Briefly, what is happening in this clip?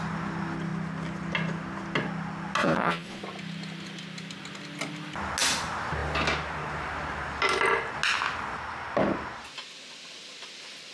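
Scattered clicks and clinks of metal hardware being handled: screws being worked out of a wooden drawer front and brass drawer pulls set down in a plastic parts tray.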